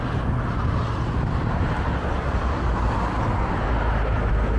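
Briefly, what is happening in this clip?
Road traffic on a city street: cars passing close by.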